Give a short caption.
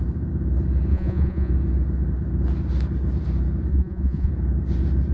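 Wind rumbling steadily on the microphone, with a couple of faint clicks.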